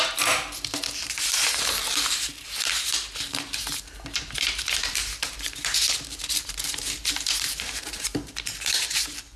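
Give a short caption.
A sheet of paper being folded and creased by hand: irregular crackles and rustles, a few of them sharp and loud.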